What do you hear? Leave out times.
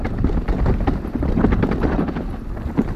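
Orbea Occam mountain bike rolling fast down a dirt trail strewn with dry leaves.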